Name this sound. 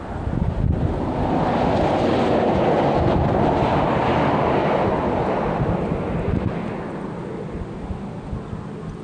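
climbing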